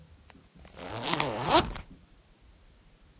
Sonido mientras se abre una cremallera. Sound of a zipper opening.
Zip, Cremallera, Zipper